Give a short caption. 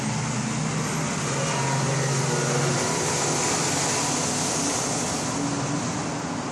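Single Yamaha outboard motor on an aluminium pontoon boat running at speed as the boat passes close below.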